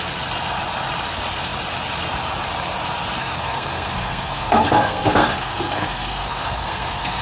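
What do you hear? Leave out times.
Onion and tomato frying in oil in an aluminium pressure cooker, a steady sizzle, as cut guar beans and green peas are added on top.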